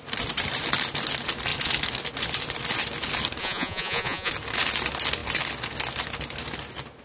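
Thin translucent wrapping paper crinkling and rustling as it is unfolded and handled by hand, in dense irregular crackles that stop about six and a half seconds in.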